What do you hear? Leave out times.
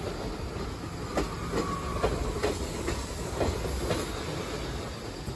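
R68 subway cars rolling past at low speed as the train enters the station, wheels clicking over rail joints with faint wheel squeal.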